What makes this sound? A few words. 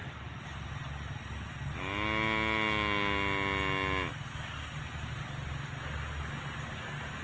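cow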